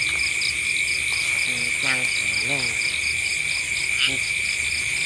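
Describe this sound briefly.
Night insects, crickets, calling steadily.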